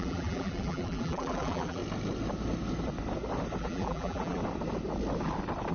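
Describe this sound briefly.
New Holland 5500 55 hp tractor's diesel engine running steadily under load as its front dozer blade pushes soil across the field.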